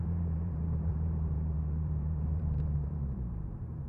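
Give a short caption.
Honda Civic Si's K20Z3 2.0-litre four-cylinder engine droning steadily with tyre and road noise, heard from inside the cabin.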